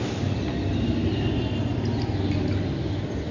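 Steady low background hum of the room, with no distinct sounds over it.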